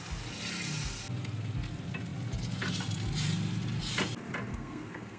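Water poured into a hot steel kadhai of cauliflower masala, sizzling, then a ladle stirring and scraping against the pan, with sharp scrapes about 2.5 and 3.9 seconds in.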